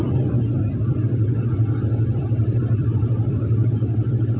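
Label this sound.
road roller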